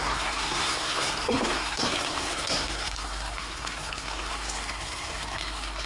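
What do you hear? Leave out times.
Chilli chicken sauce with onions and bell peppers sizzling in a nonstick frying pan while a wooden spatula stirs it.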